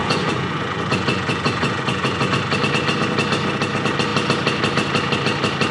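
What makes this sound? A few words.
scooter engine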